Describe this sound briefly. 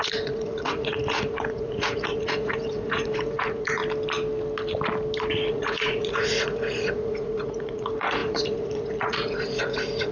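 Close-miked chewing of vegetable biryani with raita.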